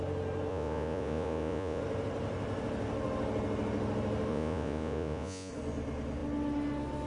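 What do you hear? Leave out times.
Nissan 6x6 logging truck's V8 engine running steadily, heard from inside the cab, its note shifting a few times.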